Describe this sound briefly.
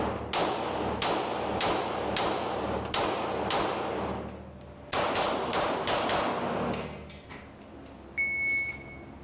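Pistol shots fired in quick strings of several shots, with brief pauses between strings, each shot ringing with a long echo off the enclosed range's hard walls.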